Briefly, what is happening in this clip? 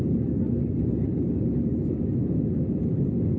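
Steady cabin noise of a jet airliner in flight, heard inside the cabin: a dense low rumble of engines and rushing air with a faint steady hum running through it.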